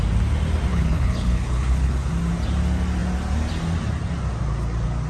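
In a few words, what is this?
vehicle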